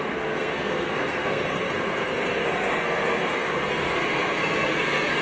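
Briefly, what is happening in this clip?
O scale model coal train running past.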